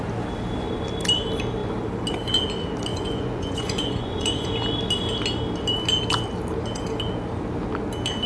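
Metal teaspoon stirring sugar into hot water in a porcelain teacup, clinking against the cup's sides. The clinks are light and repeated, each with a short high ringing tone, from about a second in.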